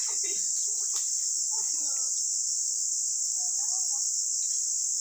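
Steady, high-pitched chorus of calling insects, with faint voices a few times underneath.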